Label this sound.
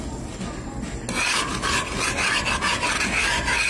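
spatula scraping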